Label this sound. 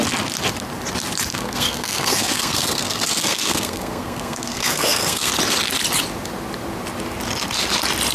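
foil wrapper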